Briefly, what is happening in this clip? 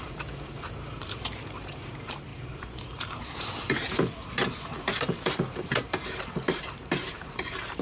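Metal spoons clinking and scraping against plates in scattered clusters of sharp clicks, while eating from plates of rice, over a steady high shrill of insects.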